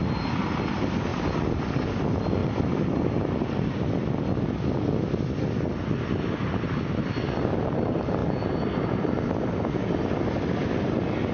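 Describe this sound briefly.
Sikorsky S-64 Air-Crane helicopter's rotors and twin turbine engines running steadily as it flies low, coming in to draw water through its hanging snorkel.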